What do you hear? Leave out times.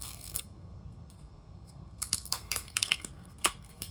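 Seal being peeled and torn by hand from the cap of a sake bottle: a couple of soft rustles.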